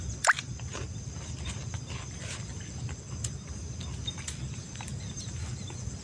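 Steady high-pitched drone of insects, with faint small clicks and mouth sounds of someone eating fried fish, and one short, sharp, loud sound about half a second in.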